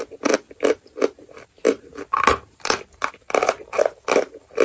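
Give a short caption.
Close-miked chewing of a mouthful of chalk.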